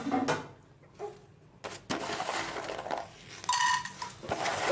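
Dried fankoush snack pellets dropped by hand into a frying pan with a little oil, clattering and clinking against the pan from about two seconds in, with one louder ringing clink near the end.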